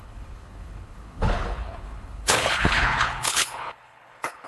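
Pedersoli 1886 Boarbuster Mark II lever-action rifle in .444 Marlin firing in an indoor range: a loud report about one and a half seconds in and a louder one about a second later, each ringing in the room. Near the end come sharp metallic clicks with a light ring as the lever is worked.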